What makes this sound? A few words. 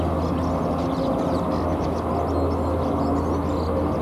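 engine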